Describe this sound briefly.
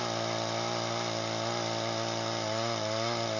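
Chainsaw running at high revs while cutting through a log, its pitch wavering under load.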